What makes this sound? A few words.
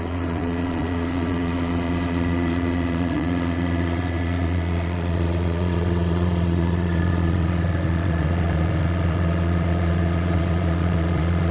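washing machine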